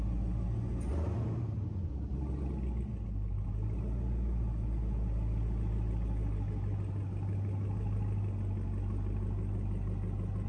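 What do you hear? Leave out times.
2021 Dodge Charger SRT Hellcat Redeye's supercharged 6.2-litre V8 idling steadily and loudly.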